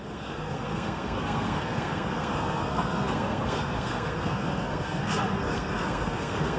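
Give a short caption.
Boxcars and tank cars of a passing freight train rolling by on the rails.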